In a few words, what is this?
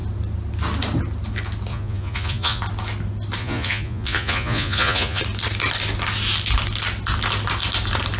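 foil wrapper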